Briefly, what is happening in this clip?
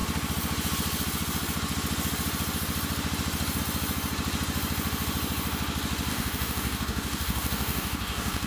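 Band saw at a sawmill running steadily while its blade rips lengthwise through a teak plank: a constant low machine drone with the hiss of the cut over it.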